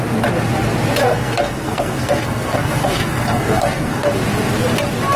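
Metal spatula and tongs clinking and scraping on a flat griddle as chicken and vegetables are tossed and stir-fried, with repeated sharp clinks over a steady sizzle of frying.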